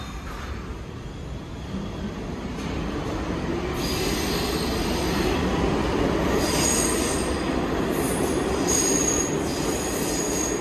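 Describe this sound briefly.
New York City subway train moving through the station: the electric motors whine up in pitch and later back down, with steel wheels squealing on the rails and a steady rumble.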